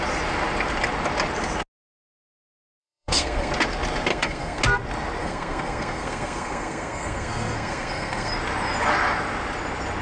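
Steady road and engine noise of a car driving, heard from inside the cabin, broken by about a second of dead silence a little after one and a half seconds in. A few sharp clicks follow soon after.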